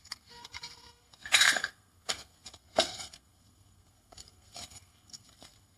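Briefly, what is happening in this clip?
Light kitchen handling: a plastic tomato-sauce sachet rustles as it is squeezed out and set aside, with a few soft knocks and scrapes against a steel plate.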